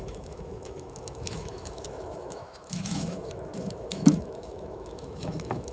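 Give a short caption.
Wood fire crackling in the fuel tray of an Ooni Karu pizza oven, small irregular pops throughout.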